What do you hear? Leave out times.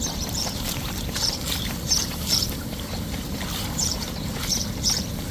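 Rice seedlings being pulled by hand from a flooded nursery bed: short, repeated splashing and rustling of wet stems and water, over a steady low rumble.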